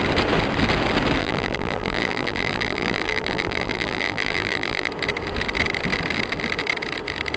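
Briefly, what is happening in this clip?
Wind rushing over the microphone of a bicycle coasting down a mountain road, mixed with tyre and road noise and the cars alongside.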